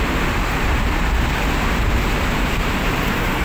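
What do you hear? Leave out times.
Steady outdoor background noise: an even hiss with a low rumble underneath, with no distinct events.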